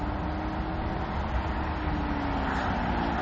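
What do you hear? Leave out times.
Audi SQ5 V6 engine as the SUV drives up and passes close, its pitch climbing and growing louder.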